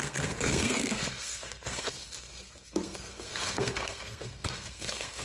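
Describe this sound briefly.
A box cutter slicing open a kraft paper bubble mailer.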